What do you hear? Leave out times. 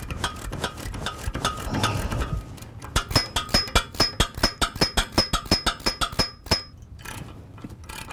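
A tap being turned by hand with a T-handle tap wrench into a steel pipe fitting.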